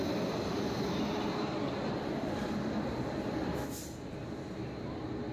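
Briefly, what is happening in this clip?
Electric locomotive standing at the platform with its equipment running: a loud, steady hum carrying a thin high whine.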